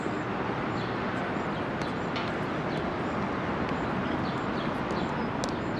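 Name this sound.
traffic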